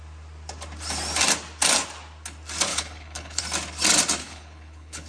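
Ratchet and 10 mm socket tightening bolts in short, irregular spurts of clicking. A steady low hum runs under it.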